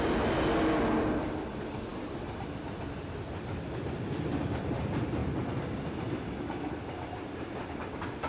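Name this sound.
freight train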